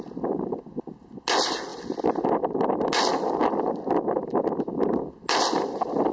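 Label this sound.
rifle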